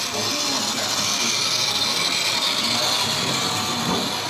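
Model train running on its loop of track: a steady mechanical whir and rolling of its motor and wheels, a little louder in the middle.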